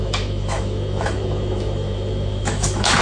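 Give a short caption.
Plastic bag of grated cheese crinkling and rustling in irregular bursts as it is handled, with a few sharp clicks; a low steady hum underneath.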